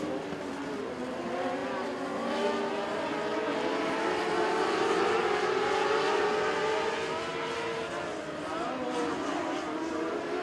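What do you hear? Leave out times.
A pack of Mod Lite dirt-track race cars running laps together, several engine notes overlapping and steady in loudness. Their pitches keep dipping and climbing again as the cars go through the turns.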